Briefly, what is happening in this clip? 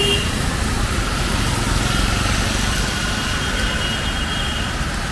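Busy city road traffic: a steady rumble of passing cars and buses, with brief high-pitched tones on and off.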